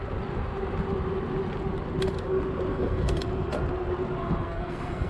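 Mountain bike rolling along a dirt singletrack: continuous tyre and trail rumble with a steady hum, and a few sharp ticks a little past the middle.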